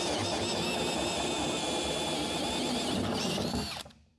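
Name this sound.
hole saw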